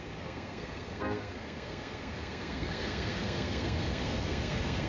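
Sea surf washing steadily, growing a little louder after a couple of seconds.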